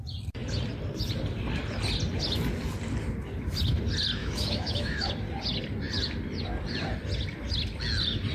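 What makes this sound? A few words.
bird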